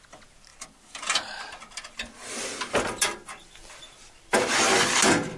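Handling noises at the rear of a Jeep Wrangler as its tailgate is opened: scattered sharp clicks and rustling, then a loud scraping rush about four and a half seconds in that stops suddenly with a knock.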